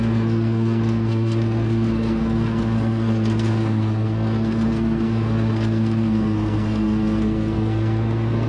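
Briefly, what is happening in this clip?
Kubota 725 riding mower's gasoline engine running steadily at working speed as the mower drives over grass, a strong, even engine hum with a few brief dips.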